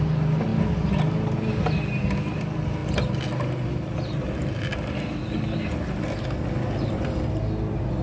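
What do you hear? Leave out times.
Model Fairburn tank locomotive running on DC power: the electric motor and gears whir steadily, with occasional light clicks from the wheels on the track.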